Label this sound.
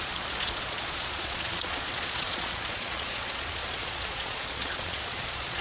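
rain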